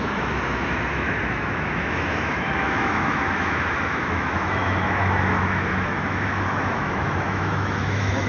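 Steady city street traffic noise, with a low engine hum that comes up about halfway through.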